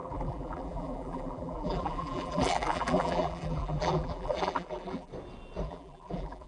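Road noise heard from inside a following car. About two and a half seconds in, a car ahead crashes with one sharp, loud bang as it hits the roadside barrier, followed by a string of smaller bangs and clatters as it rolls onto its roof and debris scatters.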